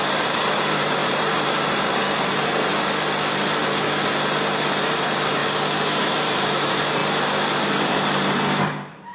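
A loud, steady machine-like whirring buzz with a constant pitch. It starts abruptly and cuts off suddenly shortly before the end.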